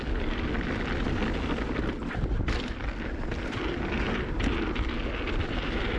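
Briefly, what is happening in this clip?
A mountain bike rolling fast down a dirt trail: wind rushing over the microphone and a steady rumble from the tyres and frame, with a few sharp knocks from bumps.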